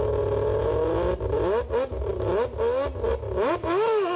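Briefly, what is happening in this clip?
Mazda RX8 rally car's naturally aspirated three-rotor 20B rotary engine idling.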